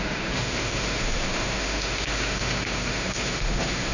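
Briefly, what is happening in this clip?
Sesame-coated dough balls deep-frying in oil in a small pan.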